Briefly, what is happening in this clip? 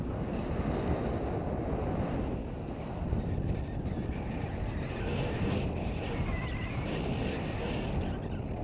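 Steady rumble of the airflow buffeting an action camera's microphone in a tandem paraglider's flight.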